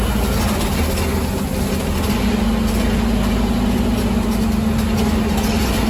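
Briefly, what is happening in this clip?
Scania OmniCity bus's diesel engine heard from inside the passenger cabin, pulling away and driving on, its drone stepping up and down in pitch several times as the gears change.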